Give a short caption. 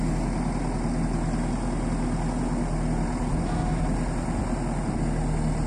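Diesel engine of an Escorts Digmax 2 backhoe loader running steadily while the backhoe arm digs.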